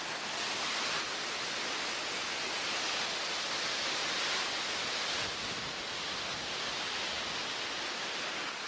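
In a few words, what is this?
weir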